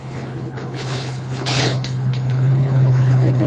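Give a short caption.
A child's small plastic rolling suitcase being dragged over concrete, its wheels rattling, with a few sharp clicks.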